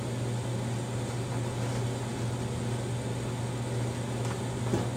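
A steady low mechanical hum over a faint hiss, with a short louder sound just before the end.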